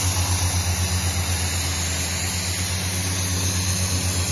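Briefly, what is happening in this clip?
A 350 PSI air compressor running steadily with a fast, even pulse, over the hiss and rush of compressed air and muddy water blasting out of the tubewell's discharge pipe as the well is developed.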